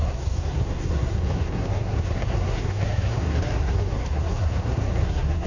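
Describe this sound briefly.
Freight locomotive air horn sounding as the train approaches.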